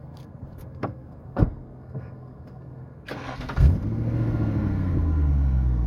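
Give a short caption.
BMW 645Ci's V8 engine revved in sharp blips several times.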